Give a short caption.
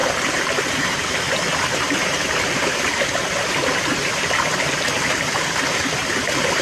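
Small rocky stream: water pouring down a short cascade between boulders and splashing into a shallow pool, a steady flowing and trickling sound.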